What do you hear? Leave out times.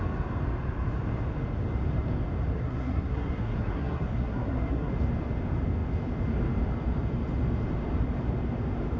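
NYC subway train rolling slowly through the terminal yard: a steady rumble with faint squeal of wheels on the curved track.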